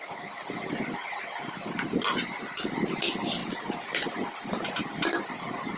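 A metal cake pan and a plate clinking and knocking against each other and the counter as the pan is turned out onto the plate, with about half a dozen sharp clinks between about two and five and a half seconds in.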